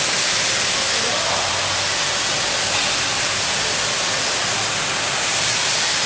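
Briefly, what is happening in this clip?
Ronlon RL C200 ride-on floor sweeper running, its side brushes sweeping a concrete floor: a steady, even hiss-like noise.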